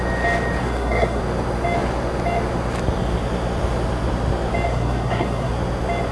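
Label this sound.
patient monitor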